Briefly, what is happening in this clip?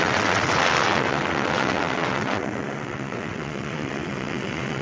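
Steady rush of wind on the microphone mixed with engine and road noise from the moving vehicle carrying the camera.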